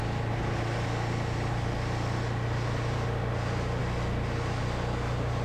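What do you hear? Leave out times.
Snowmobile engine running at a steady cruising speed while riding: a constant low drone over a steady rushing noise.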